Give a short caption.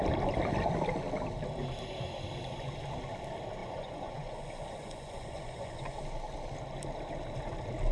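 Scuba regulator exhaust bubbles from the camera-holding diver's own breathing, heard underwater.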